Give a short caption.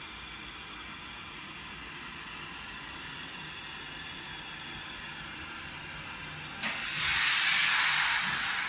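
Steam tank locomotive: a quieter low rumble.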